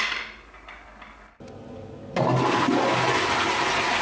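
A brief clack of a marble on a wooden marble run at the start. Then, after a short break, a toilet flushes from about halfway through, a loud steady rush of water.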